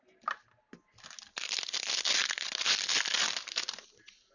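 Plastic wrapper on a pack of football trading cards crinkling and crackling as it is handled and opened, a dense run of crackle lasting about two and a half seconds from a little after the first second.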